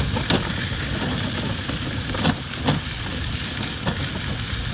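Wheeled dog cart rolling fast over a gravel road behind a husky team: a steady rolling rumble mixed with wind on the microphone, with a few sharp knocks and rattles from the rig, the loudest about two and a half seconds in.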